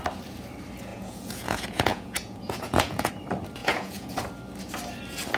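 Pages of a hardcover picture book being turned by hand: stiff paper rustling, with a series of short crackles and flaps as each page turns over.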